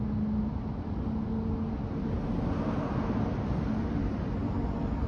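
Aerial tramway cabin riding down its cable: a steady rumble with a faint hum, growing a little louder and hissier about two and a half seconds in as the cabin comes into the lower station.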